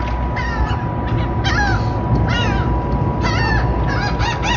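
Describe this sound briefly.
Gulls calling again and again, with harsh cries that fall in pitch.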